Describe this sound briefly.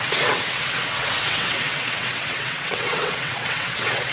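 Macaroni with egg and onion sizzling steadily in a hot wok, while a metal spatula stirs and tosses it, scraping and clicking against the pan many times.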